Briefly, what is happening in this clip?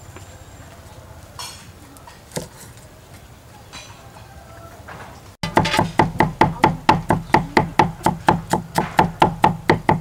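Cleaver mincing garlic on a thick wooden chopping board: a long run of rapid, even strikes, each with a short ringing tone from the board.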